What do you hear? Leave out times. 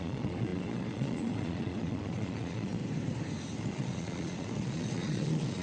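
A freight train of empty flat wagons passes behind a QSY-class diesel-electric locomotive.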